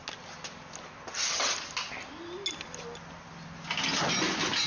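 Scattered metal clanks and knocks, with a louder rushing noise near the end, while the old steel rear bumper of a Ford F100 hangs from the chain of an engine hoist and is worked loose.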